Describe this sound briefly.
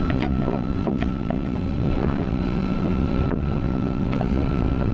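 Flatbed tow truck running steadily in a constant hum with a thin high tone over it, while scattered metal clanks and knocks come from work at the car's wheel and chain on the steel bed.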